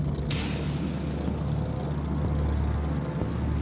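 Supermarine Spitfire's V12 piston engine running at low power as the aircraft taxis, a steady deep drone from engine and propeller. A steady hiss joins it about half a second in.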